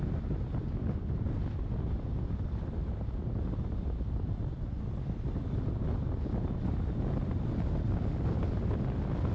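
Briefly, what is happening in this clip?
Wind buffeting the microphone over the road noise of a car driving at steady speed: a continuous low rush with no distinct events.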